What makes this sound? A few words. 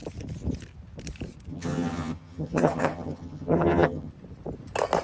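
spray paint can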